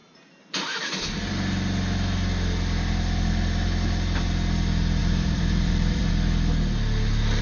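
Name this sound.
car engine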